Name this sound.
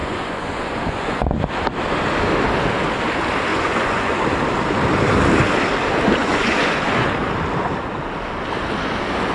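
ocean waves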